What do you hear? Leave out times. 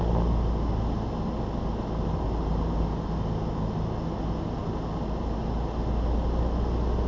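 Cessna 172's piston engine and propeller droning steadily on approach to land.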